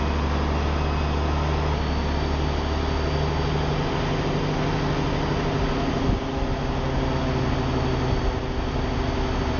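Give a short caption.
Heavy truck's diesel engine running steadily at low speed, a deep even drone.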